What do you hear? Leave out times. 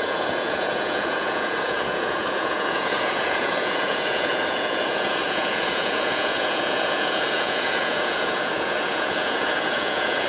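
MSR Dragonfly white-gas stove burner running at full pressure under a pot: a steady, really loud rushing hiss, the fuel bottle pumped up with about 50 pumps.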